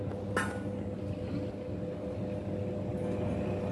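Steady electrical hum of high-voltage substation equipment: a low drone with a higher tone above it. A single metallic clink comes about two-thirds of half a second in.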